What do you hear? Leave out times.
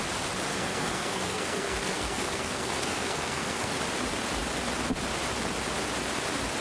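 Steady, even wash of outdoor noise.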